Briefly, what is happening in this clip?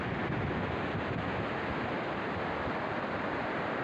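Steady wash of ocean surf breaking on the beach.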